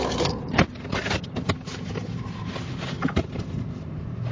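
A deburring tool scrapes the inside of a freshly cut refrigerant line for about half a second. Then come a handful of sharp clicks and taps as tools and parts are handled, over a steady low hum.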